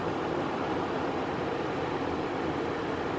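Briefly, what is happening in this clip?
Steady cabin noise inside the cockpit of a Cessna Citation Encore business jet in flight: a constant rush of airflow and twin turbofan engine noise, unchanging throughout.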